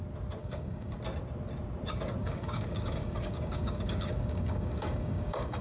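Light clicks and scrapes of small metal parts as gloved hands push the spring-loaded heat emitter assembly of a belt splice press forward to relieve its tension, with two sharper clicks about four and a half seconds in and near the end.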